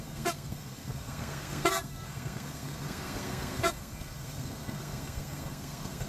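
Intercity coach's horn sounding three short toots, the middle one slightly longer, over the steady low drone of the bus engine at highway speed.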